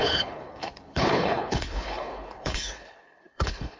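A shot-timer beep, then gunfire: four loud shots spread over about two and a half seconds, each with an echoing tail. A thin ringing tone follows the third shot.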